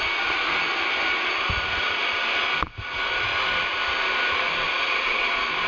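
Shop vac running steadily, drawing air through a small tube poked into an engine's spark plug hole to suck out metal shavings left from tapping the threads. The sound drops out briefly about two and a half seconds in and cuts off suddenly at the end.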